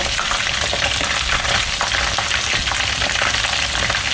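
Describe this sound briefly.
Battered shrimp deep-frying in a pan of hot oil: a steady sizzle full of small crackling pops.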